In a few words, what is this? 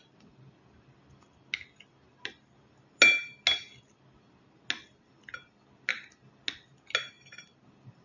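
utensil clinking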